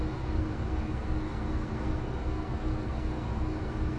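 Diesel railcar engine idling steadily with the train stationary, a low hum carrying a faint regular pulse about twice a second.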